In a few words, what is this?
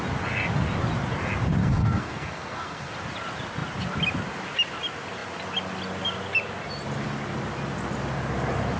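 bird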